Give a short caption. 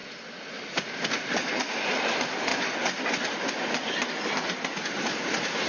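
PKP EN57 electric multiple unit approaching and passing close by, its wheels clattering over the rail joints.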